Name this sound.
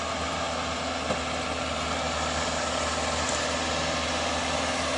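tractor engine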